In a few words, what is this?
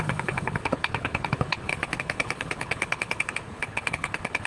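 wood chisel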